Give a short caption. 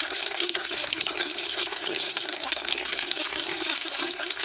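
Water pouring in a steady stream from a spout into a stone water trough (sugwak), splashing without a break.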